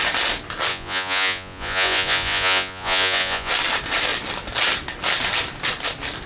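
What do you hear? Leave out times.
A 5x5 speed cube being turned fast by hand: faint plastic clicking and clacking of layer turns in quick runs broken by short pauses.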